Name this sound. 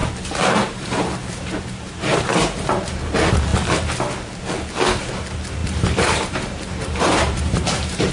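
knife cutting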